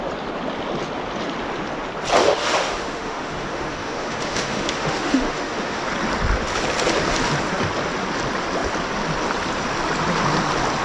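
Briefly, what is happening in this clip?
Fast-flowing river water rushing steadily past rocks.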